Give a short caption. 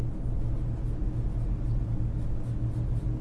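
Pencil shading on paper.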